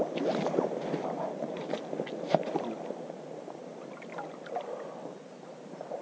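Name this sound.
water splashing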